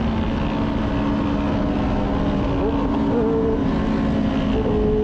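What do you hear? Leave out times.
Sport motorcycle engine heard from on board while riding at road speed, with wind noise underneath. The engine note climbs slowly in pitch and drops back at several gear changes.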